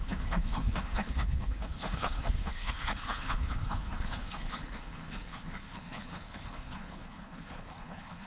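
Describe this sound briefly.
Great Western small prairie tank engine working hard under load.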